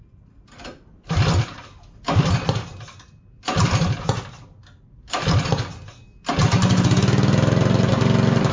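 Small four-stroke go-kart engine being cranked: four short bursts about a second apart, then it catches about two-thirds of the way through and keeps running steadily.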